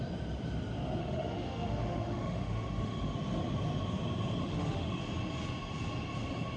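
Shenzhen Metro Line 6 train moving along the platform behind the screen doors: a steady rumble of wheels on rail. About one and a half seconds in, a whine of several steady tones from its traction motors joins the rumble.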